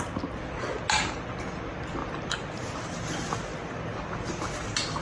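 A person chewing food quietly, with a few short, sharp clicks, the loudest about a second in.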